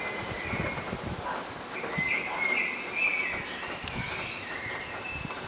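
Small birds chirping and twittering in short, high notes over soft outdoor background noise.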